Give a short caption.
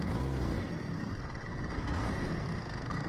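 Senior Rotax Max kart's 125 cc single-cylinder two-stroke engine idling roughly, heard from the kart itself, its pitch rising and falling briefly a few times.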